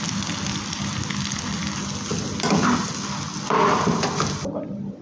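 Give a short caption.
Onion, green chili and potato filling frying in a non-stick pan: a steady sizzle.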